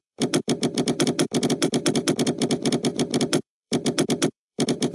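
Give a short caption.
Computer keyboard typing.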